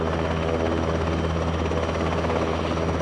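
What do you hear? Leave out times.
NHIndustries NH90 twin-engine military helicopter running on the ground, its turboshaft engines and turning rotor making a steady drone with a thin, high, constant whine.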